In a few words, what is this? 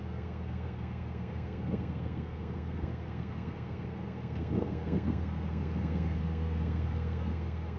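boat engine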